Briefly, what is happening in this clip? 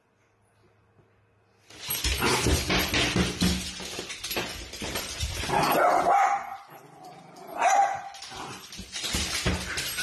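Small terrier barking at a dust mop pushed along a wooden floor: single barks and short runs of barks with pauses between.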